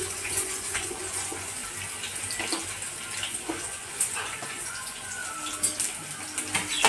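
Sliced onions sizzling in hot oil in a kadai: a steady frying hiss with scattered small crackles.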